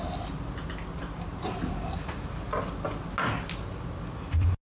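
Light clicks and knocks of a kitchen knife against a wooden cutting board while a whole sea bream is scored and handled, the sharpest knock about three and a half seconds in. A dull thump comes near the end, then the sound cuts out abruptly.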